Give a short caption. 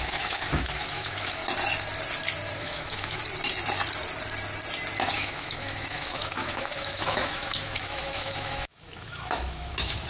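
Pakoras deep-frying in hot oil in a stainless steel kadhai, a steady sizzle, with a metal slotted spoon stirring and ticking against the pan.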